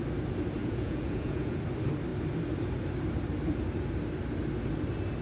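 Steady low rumble of a moving vehicle heard from inside the cabin, even throughout with no distinct events.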